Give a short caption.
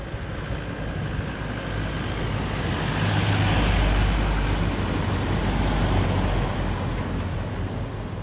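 Road traffic noise: a steady low rumble.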